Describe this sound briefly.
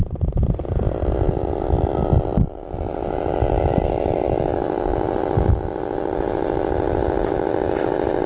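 Electric motor and gearbox of an Axial Jeep JK RC scale crawler whining under load as it climbs loose gravel.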